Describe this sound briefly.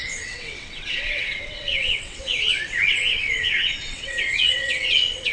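Several songbirds singing at once in a spring chorus: many overlapping chirps, sweeping notes and fast trills, without a break.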